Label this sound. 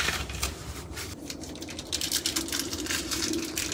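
rustling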